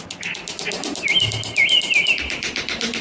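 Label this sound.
clicking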